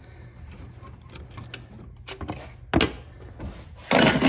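Metal hand tools being handled: light clicks, a sharp metallic knock about three seconds in, then a brief jangling clatter near the end.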